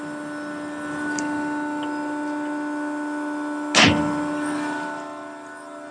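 A single loud metal clank about three and a half seconds in, ringing briefly, as stainless-steel press parts are handled, over a steady machine hum.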